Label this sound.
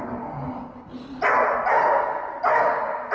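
dog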